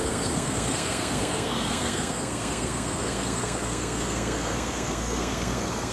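Cicadas in a steady, high-pitched summer drone that shifts pitch slightly twice, over a low steady background rumble.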